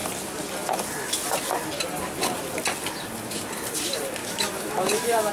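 Busy lane ambience: a steady hiss of background noise with frequent small clicks and knocks and faint distant voices.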